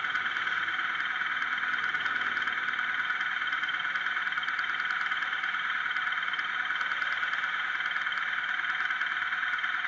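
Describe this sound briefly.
Highway traffic and motorcycles passing on an interstate, a few of them falling in pitch as they go by, over a steady high-pitched hum.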